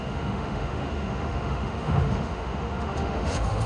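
Running noise of a Keihan 8000 series electric train heard from inside the passenger car: a steady low rumble of wheels on rail, swelling briefly about halfway through.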